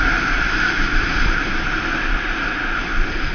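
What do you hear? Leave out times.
Skis or board edges sliding and scraping over packed, groomed snow, with wind rushing over the camera microphone during a downhill run.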